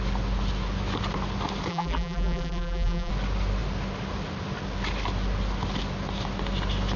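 Paper and cardboard handling: a cardboard documentation folder being opened and its booklet leafed through, with light rustling and scattered small taps and clicks in two clusters, about a second in and again about five seconds in, over a steady low hum.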